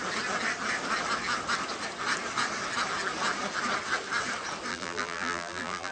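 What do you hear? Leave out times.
Large flock of domestic ducks quacking continuously, many calls overlapping into a dense chatter.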